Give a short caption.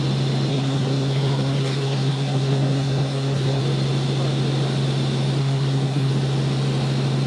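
Light helicopter in cruise flight heard from inside the cabin: a steady low hum under an even rush of engine, rotor and wind noise, unchanging throughout.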